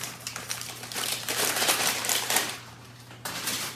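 Thin plastic bags crinkling and rustling in irregular bursts, loudest about halfway through, over a steady low hum.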